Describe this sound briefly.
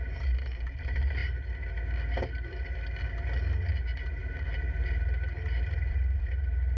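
Polaris RZR 1000 side-by-side's parallel-twin engine running under load while driving over rocky canyon trail, heard from inside the open cab. The revs rise and fall several times.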